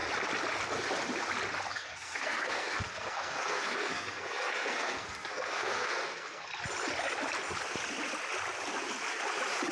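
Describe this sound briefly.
Splashing and sloshing of people wading through a shallow creek, a continuous, uneven rush of stirred water.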